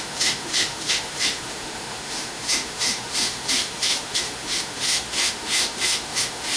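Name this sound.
safety razor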